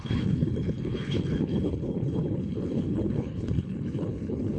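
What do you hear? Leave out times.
McDonnell Douglas MD-83 jet airliner with Pratt & Whitney JT8D-219 engines passing low while landing: a heavy jet rumble with a faint high engine whine that slowly falls in pitch, mixed with wind buffeting the microphone.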